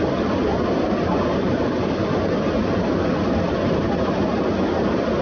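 Steady, even rushing background noise with no separate events, strongest in the low-middle range.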